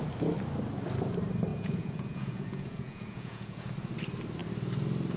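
A motor vehicle's engine running with a low, even pulse, getting louder over the last couple of seconds as it nears.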